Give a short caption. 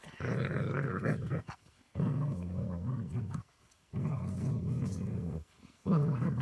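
A dog growling in play while tugging on a toy.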